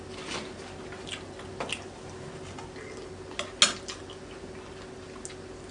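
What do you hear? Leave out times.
Close-miked eating sounds: scattered soft clicks of a spoon and the small wet mouth sounds of chewing and biting.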